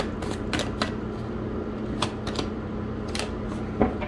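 A tarot deck being shuffled and handled: soft, scattered card flicks and clicks, irregular and spaced out, over a faint steady hum.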